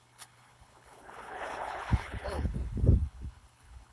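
A gust of wind rises through pine trees about a second in, rushing through the needles. Low wind buffeting on the microphone comes near the end and is the loudest part.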